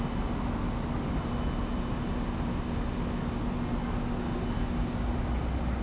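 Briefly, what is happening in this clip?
Steady city street noise: a low rumble of traffic with a constant hum running unchanged underneath.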